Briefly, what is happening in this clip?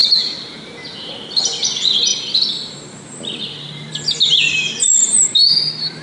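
Small birds chirping in quick runs of high notes.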